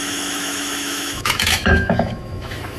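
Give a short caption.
Small electric food processor running steadily as it purees avocado sauce, its motor giving an even, pitched hum.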